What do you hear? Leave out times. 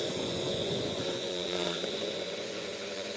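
Corded electric jigsaw cutting through wooden boards, its motor whine wavering and shifting in pitch as the blade bites into the wood.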